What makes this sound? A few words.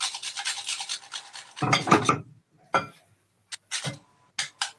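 grater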